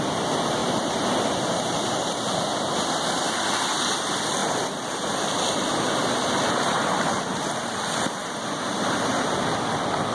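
Ocean surf washing and churning over rocks at the shoreline: a steady rushing of water, dipping briefly near the end.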